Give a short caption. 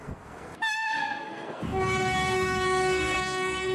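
Irish Rail train horns: a series of separate blasts from different trains, cut one after another.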